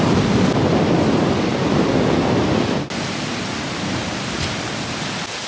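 Strong wind blowing across the microphone: a loud, rumbling rush. It drops suddenly about three seconds in to a softer, steady rush.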